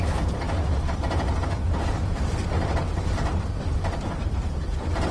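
Truck engine heard from inside the cab, running at low revs: a steady low rumble with light rattles and knocks over it.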